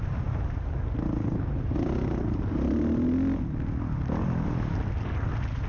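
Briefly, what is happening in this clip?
Honda motocross bike engine revving hard and backing off again and again as it is ridden around a dirt track, with wind rushing over the microphone.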